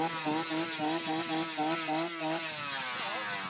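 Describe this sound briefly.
An engine running steadily.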